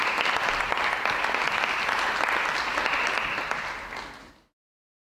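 Audience applauding, fading out about four seconds in and then cutting off to silence.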